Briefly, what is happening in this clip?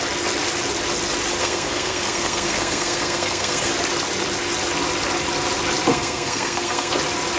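A pan of tomatoes simmering on the hob: a steady bubbling hiss over a steady hum.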